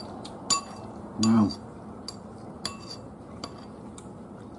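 Metal spoon clinking against a ceramic plate and bowls as food is served: scattered sharp clinks, some with a brief ring, the loudest about 0.5 s in.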